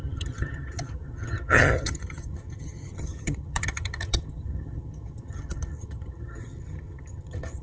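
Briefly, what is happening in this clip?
Scattered light clicks and scrapes of fingers and a small tool working on a phone's frame, clearing off the remains of the old screen glass.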